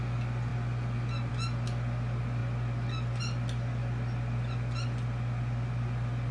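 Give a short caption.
A cat chattering.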